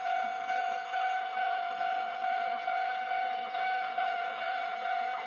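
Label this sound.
crossing bell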